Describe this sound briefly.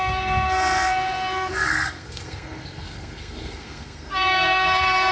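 Horn of an approaching WAP-5 electric locomotive, sounded in two long blasts.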